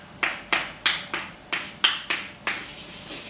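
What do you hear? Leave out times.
Chalk writing on a blackboard: a quick run of about a dozen short taps and scratches as letters and symbols are chalked.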